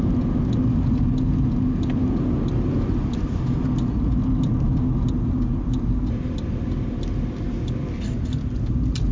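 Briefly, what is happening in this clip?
A car driving at steady speed: a low, even rumble of road and engine noise, with light rattling ticks over it.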